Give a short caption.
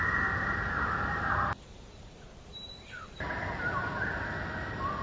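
Outdoor wildlife ambience with bird calls, the background changing abruptly several times.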